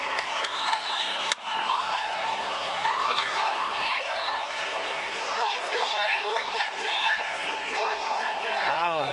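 Boxing arena crowd shouting and cheering after a knockdown, many voices overlapping.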